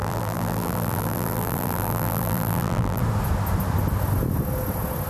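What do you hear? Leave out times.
Steady low hum of distant motor traffic, with a faint high-pitched whine that comes and goes above it.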